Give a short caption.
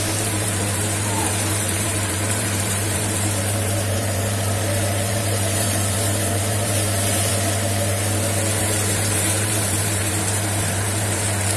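A steady low machine hum with a faint hiss, holding an even level throughout.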